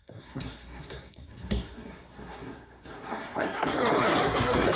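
Cardboard box scraping and rustling as a dog noses into it and lifts it with its head. A few light knocks come first, then a louder, steadier rustling scrape runs through the last second and a half.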